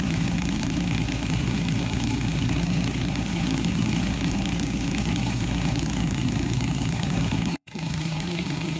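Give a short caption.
Motorboat engine running steadily at speed, with water rushing along the hull.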